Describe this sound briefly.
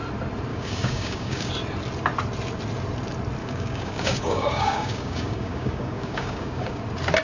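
Plastic wrapping rustling and crinkling, with scattered light clicks and knocks as a small plastic appliance is handled, over a steady low hum.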